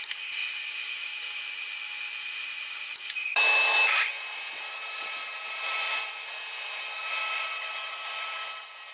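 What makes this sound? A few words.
belt sander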